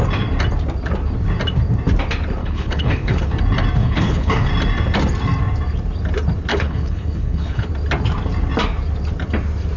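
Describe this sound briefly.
Irregular metallic clicks, ratcheting and clunks of tools and parts being worked as a seized tractor engine, a 1947 Case VAC four-cylinder, is forced to turn backwards. A steady low rumble runs underneath.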